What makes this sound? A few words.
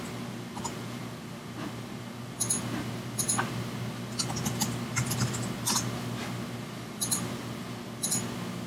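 computer mouse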